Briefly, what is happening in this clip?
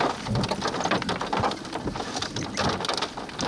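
Rain and hail falling.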